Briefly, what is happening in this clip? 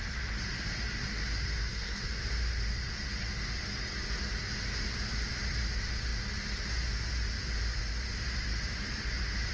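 Snowmobile engine running steadily at a constant speed, mixed with wind noise rumbling on the helmet camera's microphone.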